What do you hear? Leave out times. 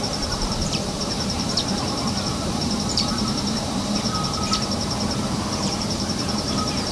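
Steady high insect trill, a fast even pulsing.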